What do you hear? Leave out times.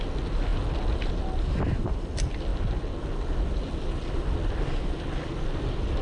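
Wind rushing over a bicycle-mounted action camera's microphone with tyre noise as the bike rolls along asphalt.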